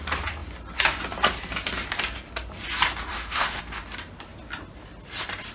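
Pages of a paper diary being turned one after another while searching through it: a run of short, faint paper rustles and flicks at irregular intervals, thinning out near the end.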